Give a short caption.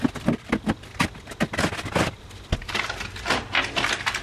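Aluminium foil food trays being handled and stacked.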